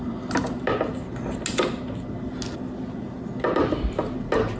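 Short, sharp plastic clicks and taps, about eight spread irregularly, as small wiring-harness connectors are pushed into the ports of a Nucular P24F e-bike motor controller; the snap of a plug latching is the sign that it is fully seated.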